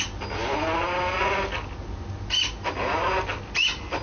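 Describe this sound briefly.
Small electric drive motors of a hobby robot car whining, their pitch rising and falling as the car drives off and turns.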